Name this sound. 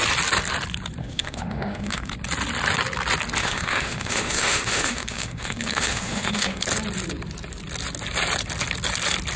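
crinkling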